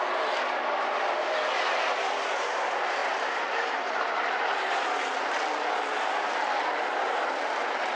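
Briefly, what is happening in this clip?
V8 engines of dirt-track modified race cars running around the oval: a steady, continuous drone of several engines blended together.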